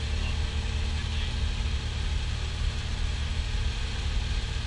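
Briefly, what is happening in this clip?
Light high-wing plane's engine and propeller droning steadily, heard inside the cabin with rushing air noise.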